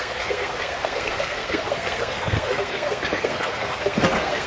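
Creek water trickling and babbling steadily, with a couple of faint knocks near the end.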